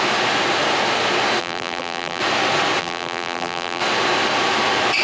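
Polielettronica LaserLab photographic printer running: a steady machine whir and hiss with a faint high whine. A brief high chirp sounds near the end.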